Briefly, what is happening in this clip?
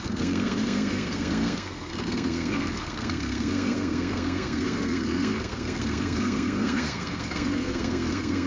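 Kawasaki KX500's single-cylinder two-stroke engine under way, its pitch rising and falling with the throttle as the bike is ridden.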